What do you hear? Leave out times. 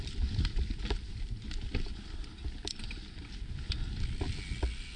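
Mountain bike rolling down a dirt singletrack: tyre and trail rumble with wind buffeting the microphone, broken by frequent sharp knocks from the camera gimbal.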